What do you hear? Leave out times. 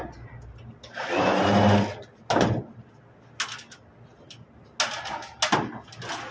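A power drill runs in several short bursts, some with a rising whine, with clicks and knocks of metal parts being handled between them.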